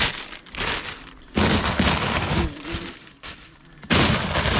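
A large wasp nest's papery envelope, mixed with attic insulation, being torn apart by a gloved hand: a rough tearing noise in three spells.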